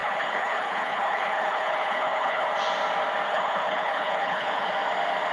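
HO scale model train running steadily past: the wheels of a string of plastic hopper cars rolling and clattering along the track, with the locomotive passing near the end.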